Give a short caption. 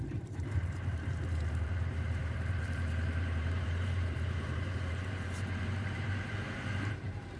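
Car engine and road noise heard from inside the cabin while driving.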